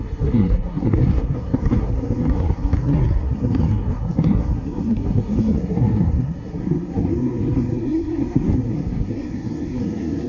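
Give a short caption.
Wind buffeting the microphone and road rumble from a camera riding on a moving bicycle, with a steady hum that slowly dips and rises in pitch.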